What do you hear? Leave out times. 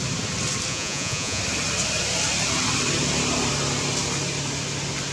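A steady low hum, like a motor running, over an even rushing noise.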